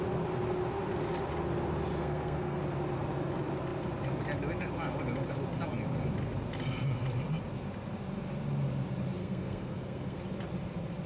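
A car's engine and tyre road noise heard from inside the cabin while driving, a steady low rumble.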